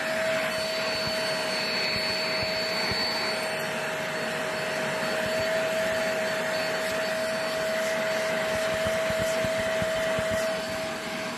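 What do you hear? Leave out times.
Vax Platinum SpotWash upholstery spot cleaner's suction motor running steadily, with a steady whine over the rush of air, while its brush nozzle is worked over a fabric sofa cushion.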